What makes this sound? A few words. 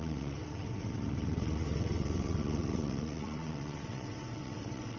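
baler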